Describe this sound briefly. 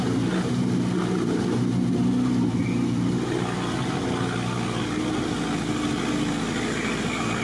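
Off-road 4x4's engine running under load as it wades through a deep ford.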